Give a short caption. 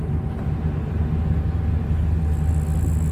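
A train's diesel engine running steadily with a low rumble.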